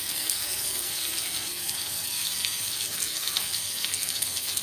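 Quail in green masala paste shallow-frying in oil in a pan: a steady sizzle, with an occasional light tap of the spoon turning the pieces.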